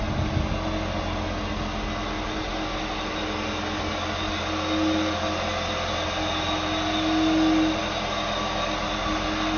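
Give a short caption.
1988 Ford Mustang LX's 2.3-litre four-cylinder engine idling steadily.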